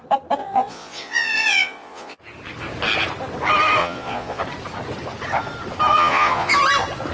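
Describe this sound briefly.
Swamphen clucking in a rapid series of short notes.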